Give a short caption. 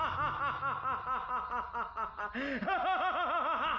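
Loud, hearty laughter.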